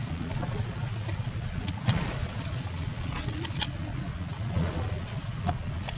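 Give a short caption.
Insects trilling steadily at a high pitch, over a steady low rumble, with a few faint clicks.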